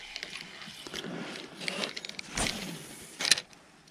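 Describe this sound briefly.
Ultralight spinning reel being cranked to retrieve a lure, its mechanism turning with a fine clicking texture.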